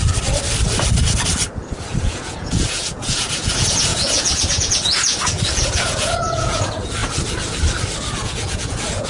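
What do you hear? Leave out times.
A cloth pad rubbing oil finish into a plywood tabletop: faint, steady scrubbing of cloth on wood.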